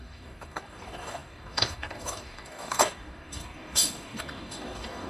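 Several sharp metallic clinks from tie-down strap hardware and tools being handled while strapping a load down. The loudest comes about three seconds in, and one about a second later rings briefly.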